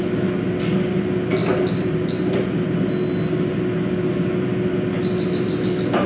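Steady electrical hum of equipment with a constant tone. Faint short high-pitched beeps come in small groups, and a few brief rustles of fur being handled are heard about a second in, near the middle and near the end.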